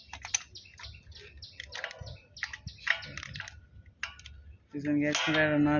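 Scattered light clicks and taps of hand tools on a tractor engine's cylinder head. A man's voice comes in about five seconds in.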